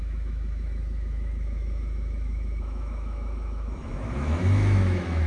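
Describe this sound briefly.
Turbocharged car engine idling steadily.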